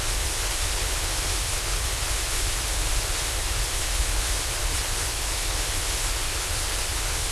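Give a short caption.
Loud, steady hiss like static, with a low hum beneath it and nothing else standing out.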